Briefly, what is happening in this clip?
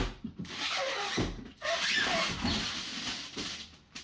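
Large latched black flight case being handled and shifted by hand: a run of scraping and rubbing noises.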